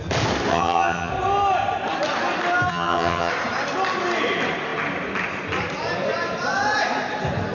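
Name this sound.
cricket bat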